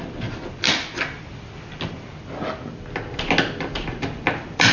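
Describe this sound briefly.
Irregular small plastic clicks and taps as plastic grommet nuts are pushed into square holes in the underside of the sheet-metal hood.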